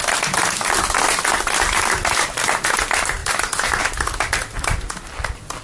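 Audience applauding, the claps thinning out and fading away near the end.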